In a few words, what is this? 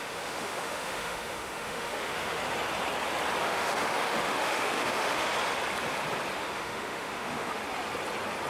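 ocean waves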